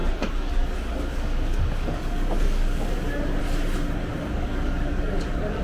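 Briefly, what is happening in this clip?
Electric commuter train standing at a station platform: a steady low rumble with scattered clicks and knocks, and faint voices.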